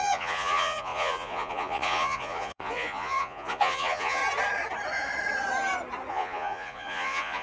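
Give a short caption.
A large flock of hens and roosters clucking and calling over one another without a break, with roosters crowing.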